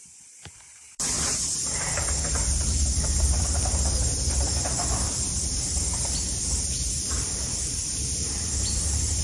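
Steady high-pitched insect drone, like crickets or cicadas, starting suddenly about a second in after near silence, with a low rumble underneath.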